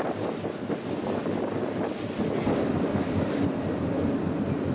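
Steady wind rumble on the microphone of a moving boat, over the boat running through the water.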